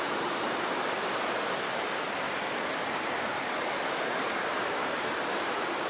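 Steady, even rush of a river running over rocks in a steep gorge.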